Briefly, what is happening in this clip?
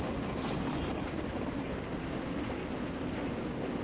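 A long train of freight cars rolling past at close range: a steady, loud rumble and clatter of steel wheels on the rails.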